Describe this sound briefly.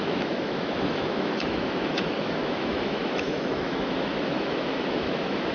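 Steady rushing of a mountain river.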